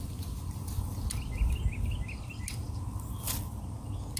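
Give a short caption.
Hand pruning shears snipping salvia stems.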